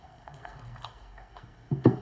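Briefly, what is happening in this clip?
Close mouth sounds of someone eating rice and curry by hand: chewing and wet smacking, with a few sharp clicks.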